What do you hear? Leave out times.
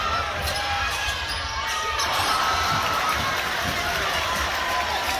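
A basketball bouncing on a hardwood gym floor during play, with players' and fans' voices over a steady crowd murmur in a large, echoing gym.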